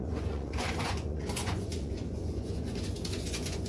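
Groceries being handled: a few light rustles and taps of packaging as items are set down and picked up, over a low steady hum.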